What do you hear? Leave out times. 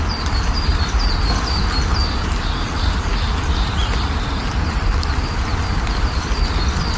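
Steady hiss of falling rain.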